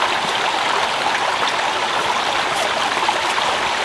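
Small mountain stream running over rocks: a steady rush of water.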